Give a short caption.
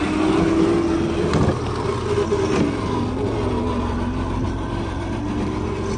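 RC scale crawler truck's electric motor and geared drivetrain whining, the pitch wandering slowly up and down as the throttle changes.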